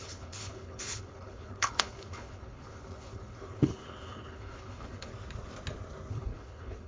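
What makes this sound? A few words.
cloth wiping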